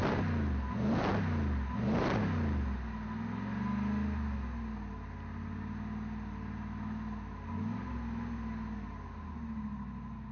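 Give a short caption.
Cadillac Seville STS's 4.6-litre Northstar V8 running with its rear mufflers removed, so only the catalytic converter and middle muffler are left in the exhaust.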